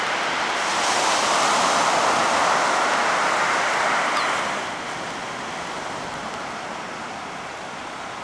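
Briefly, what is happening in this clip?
Ocean surf breaking on a sandy beach.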